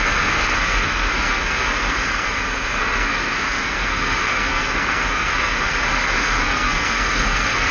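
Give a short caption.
Wind rushing over the microphone of a moving motorcycle, mixed with the bike's running engine.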